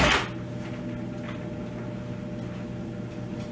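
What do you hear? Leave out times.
Diesel engine of a truck-mounted knuckleboom grapple loader running steadily under hydraulic load as the boom swings and the grapple lowers.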